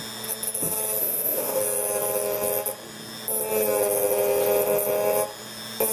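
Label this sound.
rotary tool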